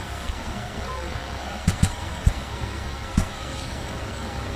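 A few sharp clicks from computer input while a spreadsheet is being filled in: a close pair about one and a half seconds in, then two single clicks, over a steady low hum.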